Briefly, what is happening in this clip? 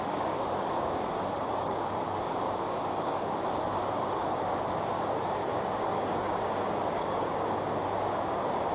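Fast stream current rushing steadily around the angler, an even rush that doesn't change.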